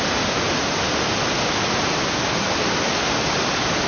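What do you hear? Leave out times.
Zigzag River's mountain stream water rushing over logs and small waterfalls in a steady wash of noise.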